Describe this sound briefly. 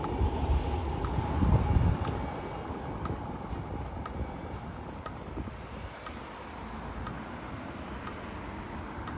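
A tram passing close by.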